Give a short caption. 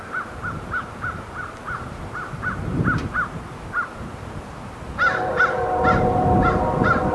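Horn of an approaching freight train's lead locomotive, a Nathan K5HL five-chime, sounding two long blasts.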